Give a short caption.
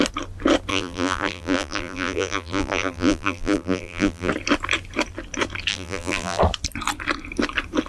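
Close-miked chewing of raw shrimp.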